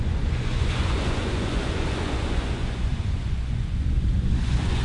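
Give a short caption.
Sea waves washing onto a pebble beach.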